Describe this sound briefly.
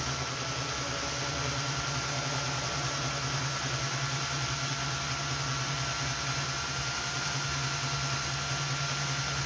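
Makita chainsaw running continuously while cutting into a dead tree trunk.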